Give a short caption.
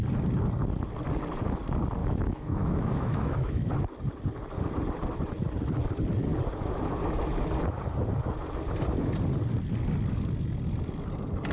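Wind buffeting the microphone of a handlebar-mounted camera on a mountain bike, with tyre rumble and frequent clicks and rattles from the bike over bumps on a dirt trail.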